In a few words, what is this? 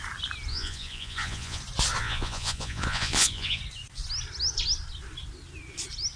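engine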